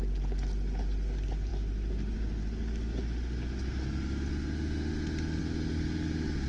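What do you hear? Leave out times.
Toyota Hilux pickup driving along a gravel track, heard from a camera on the outside of the body.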